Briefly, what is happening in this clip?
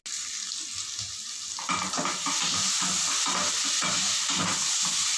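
Diced red bell pepper sizzling in butter in a nonstick frying pan.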